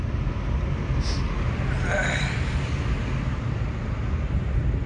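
Car cabin noise while driving at low speed: the engine and tyres make a steady low rumble, with a short brighter hiss about two seconds in.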